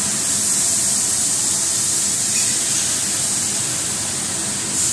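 Rubber profile extrusion and vulcanization line running: a steady, even high hiss over a faint low hum.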